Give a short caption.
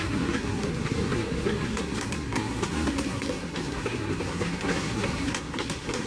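Freight cars rolling past close by: a steady rumble of steel wheels on rail, with rapid clicks as the wheels pass over rail joints.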